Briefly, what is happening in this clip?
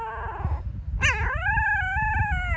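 Husky puppies howling: a string of short, high-pitched howls, the first ones sliding down in pitch, the later ones rising and falling in arches, with brief pauses between them.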